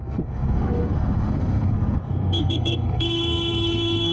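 Motorcycle engine running at city riding speed, then three quick horn toots about two and a half seconds in, followed by one long held horn blast. The honking is a warning to a rider ahead.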